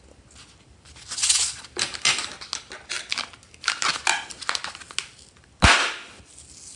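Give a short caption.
Small filled rubber balloons being handled and snipped open over a glass bowl of glitter-topped slime: a string of irregular scratchy rustles and snips.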